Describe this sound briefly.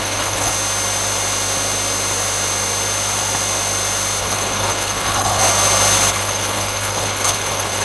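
Steady electrical hum and hiss, unchanging throughout, with no other sound standing out.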